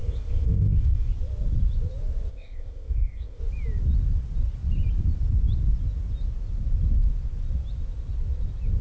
Kelling Heath, Unnamed Road, Holt, UK - Kelling Heath by Ali Houiellebecq
Listening to birds - mainly wood pigeons - in the June sunshine during Lockdown in North Norfolk in the UK. Recording made by sound artist Ali Houiellebecq.